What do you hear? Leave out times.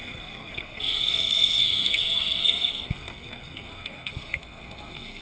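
Scuba diver breathing on an open-circuit regulator underwater, heard through the camera housing: a short hissing inhalation.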